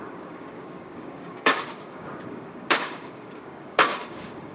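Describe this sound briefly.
A series of sharp bangs and clacks of hard objects being struck or slammed. There are about nine hits at irregular intervals: a quick cluster of three.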